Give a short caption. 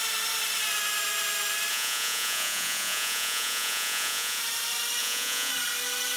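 Power drill boring a pocket hole through a Kreg pocket-hole jig into an oak chair post.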